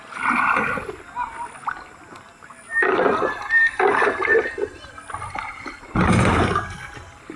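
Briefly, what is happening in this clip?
Water splashing and sloshing around a small boat, with knocks and bumps of plastic buckets and jerry cans being handled and filled.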